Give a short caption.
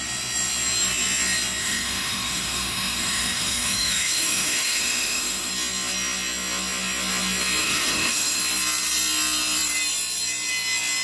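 Cabinet table saw running steadily as its blade cuts lengthwise through a 15-inch Cobra 1.62 rubber snowmobile track. The cut makes a continuous high hissing rasp over the saw's motor hum.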